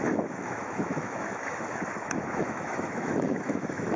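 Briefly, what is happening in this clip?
Wind buffeting the microphone, with the choppy sea washing below it as a steady rushing noise that swells and dips.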